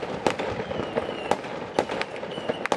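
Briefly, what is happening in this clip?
Many consumer fireworks going off across a neighbourhood.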